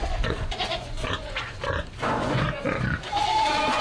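Sow grunting and snuffling as she roots and feeds in straw and grass. Near the end a goat starts bleating.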